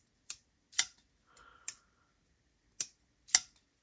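Vosteed Valkyrie button-lock folding knife being flicked open and shut, its G10-handled sheepsfoot blade snapping into place. About six sharp clicks come at uneven intervals.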